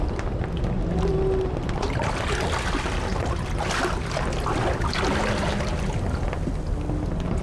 岐頭碼頭, Baisha Township - In the dock
In the dock
Zoom H6+Rode NT4
22 October 2014, ~11:00